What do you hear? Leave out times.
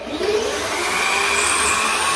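Corded electric drill plunging a bit through a wooden cabinet drawer front.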